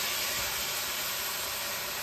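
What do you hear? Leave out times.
Wet soaked sago pearls (sabudana) hitting hot oil in a stainless steel pan, sizzling with a steady hiss that eases slightly; the water still in the soaked pearls is spitting in the hot oil.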